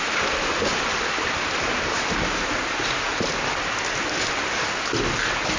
Rimogne, France - Walking into the inclined shaft
This is the very big inclined tunnel leading to the center of the underground quarry. I'm quietly walking, climbing the shaft. A lot of water flows everywhere.
11 February 2018, ~12:00